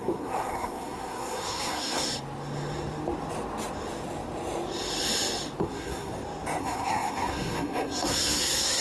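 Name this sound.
pencil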